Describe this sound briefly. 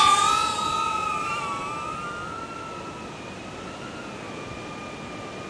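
DJI Neo mini drone's propellers whining in flight, the pitch wavering up and down with the throttle.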